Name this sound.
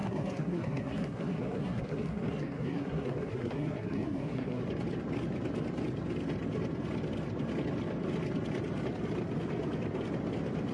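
aircraft engine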